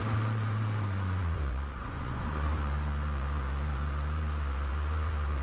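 Honda CR-Z Mugen RZ's 1.5-litre four-cylinder engine, heard from inside the cabin over road noise. Its note falls in pitch for about a second and a half around one and a half seconds in, then runs steady at lower revs.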